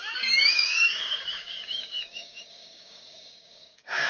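A man's high-pitched, wheezing laughter, squeaking in quick pulses and trailing off.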